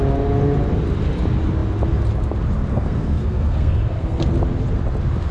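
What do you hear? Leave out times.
A car driving past close by.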